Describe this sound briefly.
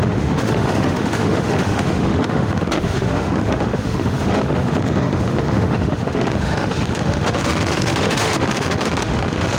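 Wind buffeting the microphone held out of a moving passenger train, over the steady rumble of the coach running along the track.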